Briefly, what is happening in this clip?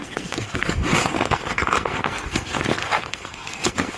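Paper envelope of a greeting card being torn open and crinkled.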